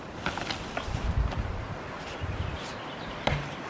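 A splitting axe strikes a green birch firewood round once, sharply, about three and a half seconds in, with lighter knocks before it. The axe bites into the green wood and stays stuck rather than splitting it through.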